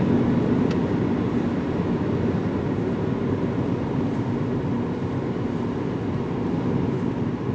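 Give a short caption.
Inside a moving car's cabin on a wet road: steady tyre and engine noise.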